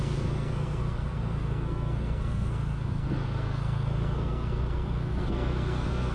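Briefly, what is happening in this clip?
Motorbike riding along a wet road: steady engine and road noise with a heavy low rumble of wind on the microphone.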